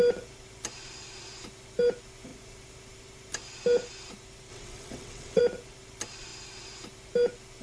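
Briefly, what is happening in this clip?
Hospital patient monitor beeping.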